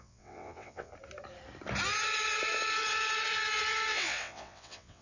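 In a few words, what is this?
toy motor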